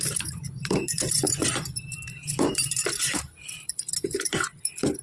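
Steel spoon stirring thick moong dal batter in a stainless steel bowl, clinking and scraping against the bowl in quick, irregular knocks.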